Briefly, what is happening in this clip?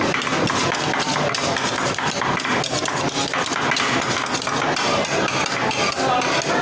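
Metal spatulas rapidly tapping, chopping and scraping ice cream on the steel cold plate of an ice-cream crusher counter: a quick, uneven clatter of many small clicks.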